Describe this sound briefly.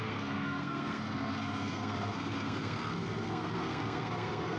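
A pack of hobby stock race cars running at racing speed, their engines a loud, steady blend as the field passes close by.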